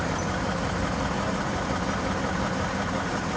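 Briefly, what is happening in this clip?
Diesel engine of a Scania crane truck running steadily with a low drone, powering the loader crane as it lifts a load.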